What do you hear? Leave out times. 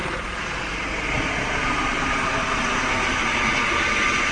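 Coast Guard helicopter flying overhead.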